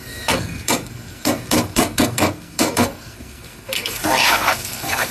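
Metal spoon knocking sharply against a non-stick frying pan, about nine quick knocks, as chopped peppers and onion are stirred. About four seconds in, the knocks give way to softer scraping and sizzling of the frying vegetables.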